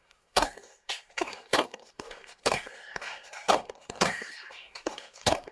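About a dozen 9mm pistol shots fired at an uneven rapid pace, with the metallic clang and ring of bullets striking steel targets. The ringing hangs on after several hits through the middle of the string.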